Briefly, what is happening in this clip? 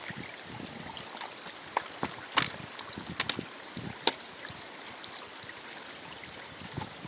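Small mountain stream running over rocks in a steady trickling rush, with sharp clicks and knocks scattered through from footsteps on the wet rock.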